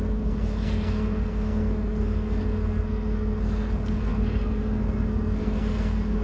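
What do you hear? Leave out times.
Steady low engine drone with a constant hum.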